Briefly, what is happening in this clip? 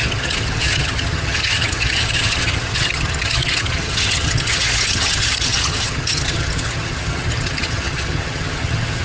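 Blizzard wind buffeting the microphone with a steady low rumble.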